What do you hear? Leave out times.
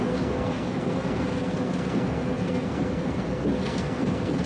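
Running noise inside a moving MIA Mover car, an automated rubber-tyred people mover, with a steady two-pitch hum and scattered light clicks and rattles.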